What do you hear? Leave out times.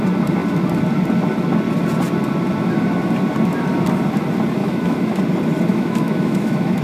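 Cabin noise of a Boeing 737 taxiing after landing: a steady low rumble from the engines at idle and the rolling aircraft.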